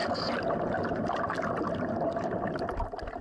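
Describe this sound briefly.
Water rushing and gurgling past a pedal boat's hull and propeller, picked up by a camera at and below the waterline.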